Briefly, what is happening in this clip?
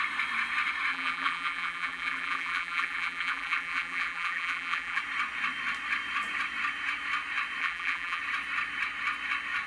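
Atlas C424 model locomotive's factory LokSound decoder playing a 12-cylinder 251 diesel engine sound through its small onboard speaker.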